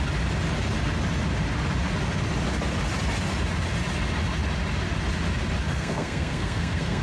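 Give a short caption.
Florida East Coast Railway freight train rolling past: a steady rumble of steel wheels on rail from loaded rock hopper cars.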